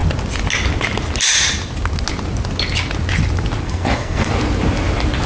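Plastic leg clip on a Helinox cot's aluminium side pole being handled and fitted: a few sharp clicks and a brief loud scrape about a second in, then lighter clicks and taps.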